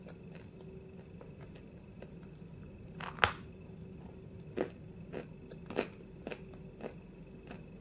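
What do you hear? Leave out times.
Close-up crunching and chewing of a dry white chunk of eating chalk-like clay: scattered crisp crunches as it is bitten and chewed.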